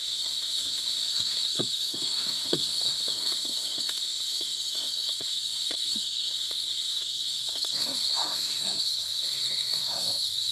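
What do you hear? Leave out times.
Steady, dense chorus of night insects, a constant high-pitched buzzing, with faint scattered rustles and ticks beneath it.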